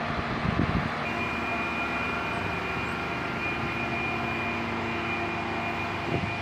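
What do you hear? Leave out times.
Steady whine of aircraft turbine engines running on an airfield flight line, a high tone over a low hum.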